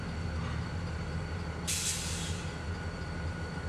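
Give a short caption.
Diesel freight locomotive running at low speed as it approaches, its engine a steady low rumble.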